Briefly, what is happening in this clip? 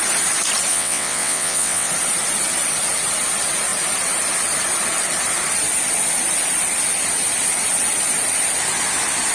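Steady outdoor rushing noise with an even high hiss over it.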